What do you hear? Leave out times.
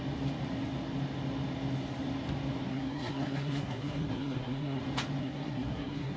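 Steady mechanical hum of a running kitchen appliance motor.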